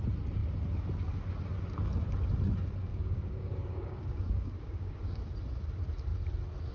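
Wind rumbling on the microphone, with cars driving past on the road.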